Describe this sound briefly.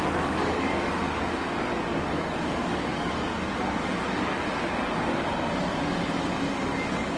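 ICE high-speed train rolling past, a steady rushing of wheels on rails with a low steady hum that slowly eases as the train goes by.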